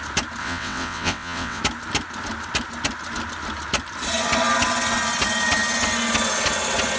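Goold Shapley & Muir buzz saw belt-driven by a 6 hp Fairbanks Morse stationary engine: the engine's sharp firing beats come at uneven intervals over the spinning blade. About four seconds in, the blade bites into a log and a loud, steady cutting noise takes over, the engine beats still going through it.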